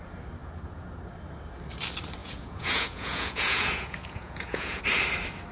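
A handful of short scraping, rustling noises close to the microphone over a low steady rumble, starting about one and a half seconds in and stopping shortly before the end.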